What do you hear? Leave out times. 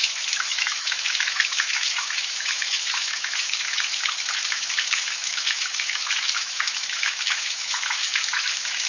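Light rain: a steady, dense patter of many small drops.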